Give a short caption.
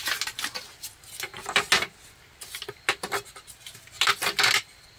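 Irregular knocks, taps and short scrapes of objects being handled.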